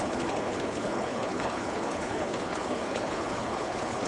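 Steady road noise inside a moving truck's cab: tyres running on a wet road and the engine droning at cruise, with a few small ticks here and there.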